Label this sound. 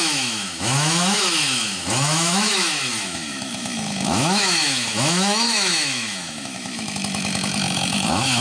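chainsaw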